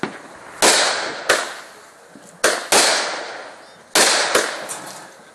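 Aerial firework shells bursting in quick succession: about eight sharp bangs, some in close pairs, each trailing off in a rolling echo.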